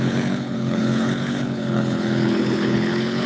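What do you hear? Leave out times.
Dodge Ram 1500 pickup's V8 engine held at high revs while its tyres spin in place on wet grass, going nowhere. The revs waver slightly.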